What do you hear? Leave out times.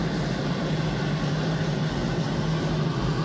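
A field of big-block dirt modified race cars running, their V8 engines loud and continuous.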